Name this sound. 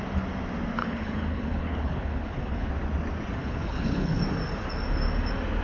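electric scooter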